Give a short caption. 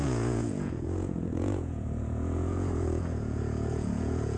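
Off-road dirt bike engine running loud under way.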